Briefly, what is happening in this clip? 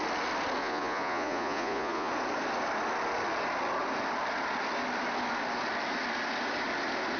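Loud, steady engine noise from a field of 305 winged sprint cars racing on a dirt oval, their small-block V8s running hard together.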